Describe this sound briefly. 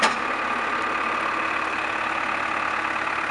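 Komatsu PC71-7 excavator's diesel engine idling steadily.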